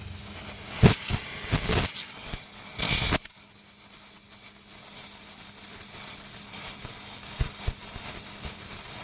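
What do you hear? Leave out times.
Gas welding torch hissing steadily while it welds a motorcycle silencer's mounting bracket.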